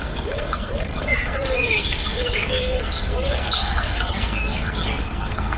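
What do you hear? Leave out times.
A small woodland stream trickling steadily while several birds sing.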